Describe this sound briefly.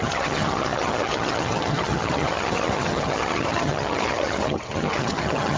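Shallow river current rushing and splashing over rocks: a steady hiss of moving water close to the microphone.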